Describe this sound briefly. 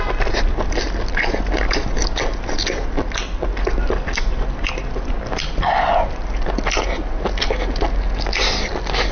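Close-miked eating of braised octopus: biting and chewing, with many sharp wet mouth clicks and smacks.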